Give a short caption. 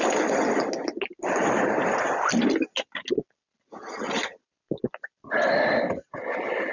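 A man breathing heavily, catching his breath after exertion: a series of long, noisy breaths in and out with short pauses between them.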